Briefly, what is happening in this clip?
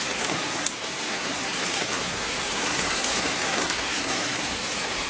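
Rain falling steadily, an even hiss of drops on surfaces with scattered sharp single-drop ticks.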